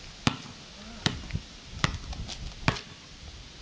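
A basketball being dribbled on a hard outdoor court: five bounces about 0.8 seconds apart, each a sharp smack.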